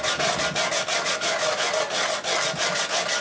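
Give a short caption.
Hand sanding of hardened body filler on a sheet-metal engine shroud with coarse 36-grit sandpaper on a wooden sanding block: rapid back-and-forth scraping strokes, knocking down high spots.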